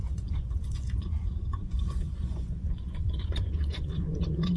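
A bite into a crunchy fried chicken sandwich, then faint chewing with small crunches of the breading. Near the end comes a short, low, closed-mouth hum.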